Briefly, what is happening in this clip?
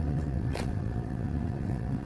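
A few light clicks and taps of hands handling squishy toys.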